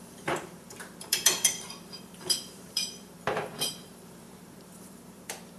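Light clinks and taps of a utensil against dishware as sliced jalapeños are laid onto a bowl of chili. A run of clinks comes in the first four seconds and one more near the end, over a low steady hum.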